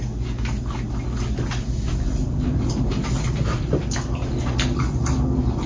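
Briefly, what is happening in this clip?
A person chewing and biting food, with many short sharp mouth clicks over a steady low hum.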